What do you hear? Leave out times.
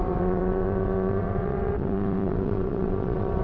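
Honda CBR600RR inline-four engine running through a Hotbodies Stinger slip-on exhaust under way.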